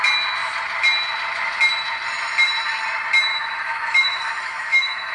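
HO scale model diesel locomotive pulling its train slowly along the track. Its mechanism makes a steady whirring hum, with a sharp click about every three-quarters of a second.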